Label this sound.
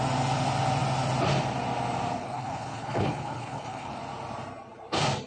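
dump truck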